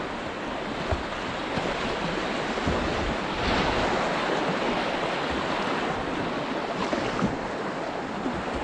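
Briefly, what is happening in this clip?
White-water river rapids rushing and splashing around a kayak, with paddle strokes in the water and wind buffeting the microphone in low thumps.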